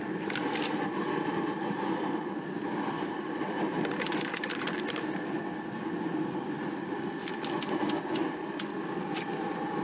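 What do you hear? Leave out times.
Gas jet burner running steadily under a big pot at a rolling boil. Clusters of sharp clicks and cracks come several times as live marron are taken from the bowl and dropped into the pot.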